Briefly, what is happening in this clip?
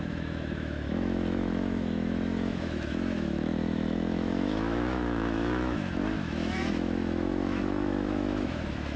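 Dirt bike engine under race riding, its pitch rising and falling again and again as the throttle is opened and shut.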